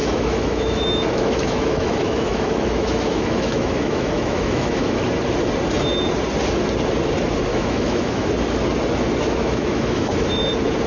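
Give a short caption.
Steady road and engine noise heard inside a moving car's cabin, with a low steady hum and a few faint short high beeps.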